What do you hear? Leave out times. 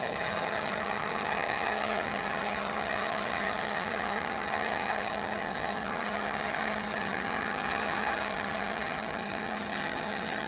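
Scale RC trucks running: a steady, truck-like engine drone over a constant low hum.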